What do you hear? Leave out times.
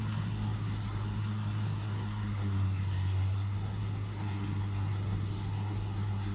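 Diesel engines of a Case 770EX backhoe loader and a John Deere tractor running close by, a steady deep engine hum with small shifts in pitch now and then as the backhoe works its arm to load soil into the trolley.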